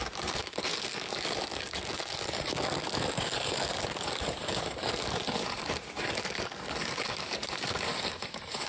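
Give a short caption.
A plastic bag and paper wrapping crinkling and rustling as a foam block is unwrapped by hand.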